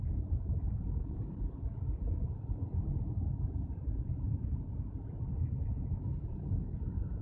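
Steady low rumble of a car being driven at road speed, heard from inside the cabin.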